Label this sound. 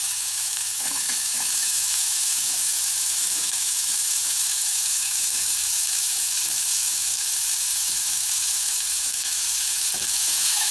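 frying food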